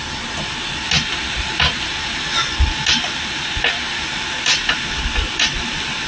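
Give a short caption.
Hand screwdriver turning a cross-head screw tight into a rack frame.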